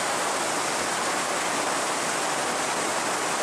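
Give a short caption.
Loud, steady rushing of a waterfall close by, an even wash of water noise without a break.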